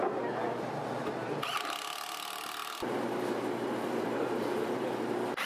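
Construction noise of tools working on wood, in several short edited segments that change abruptly; a stretch of high hissing from about a second in to nearly four.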